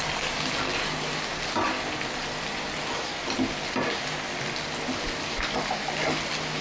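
Sliced onions and carrot strips sizzling in hot oil in a nonstick wok, a steady hiss, while a spatula stirs them and scrapes and knocks against the pan several times.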